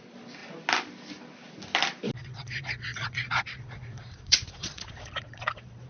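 Dog sounds mixed with scattered sharp clicks and knocks, the loudest about four and a half seconds in, over a steady low hum that sets in about two and a half seconds in.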